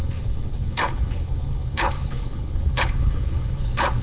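Clock-like ticking, one sharp tick about every second with a fainter tock just after each, over a steady low drone, as in a cinematic intro soundtrack.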